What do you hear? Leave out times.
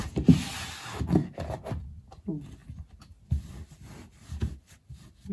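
Hand rubbing and pressing a carpet tile down onto the floor: irregular scuffing of fabric with soft bumps.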